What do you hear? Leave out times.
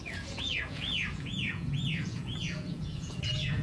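Small birds chirping and singing.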